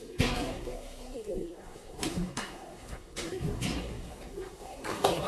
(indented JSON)
{
  "title": "Nürnberg, CRAP",
  "description": "Vernissage CRAP, Conflict Research Action Programm @ Akademie Galerie.",
  "latitude": "49.45",
  "longitude": "11.08",
  "altitude": "321",
  "timezone": "GMT+1"
}